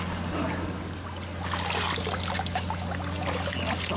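Light water splashing and trickling, with a scatter of small splashes and clicks in the second half, over a steady low hum.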